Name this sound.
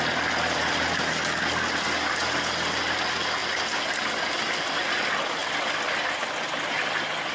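car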